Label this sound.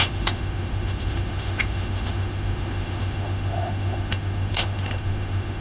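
plastic tube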